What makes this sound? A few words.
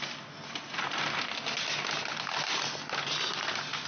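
butcher paper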